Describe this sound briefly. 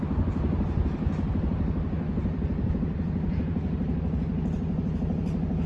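Motor vehicle engine running steadily with a low rumble.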